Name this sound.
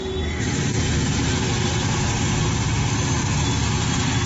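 traffic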